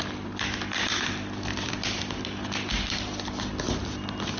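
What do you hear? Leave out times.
A sheet of white paper being folded and creased by hand into a paper aeroplane: irregular crinkles, rustles and sharp little ticks as fingers press the folds flat. A steady low hum runs underneath.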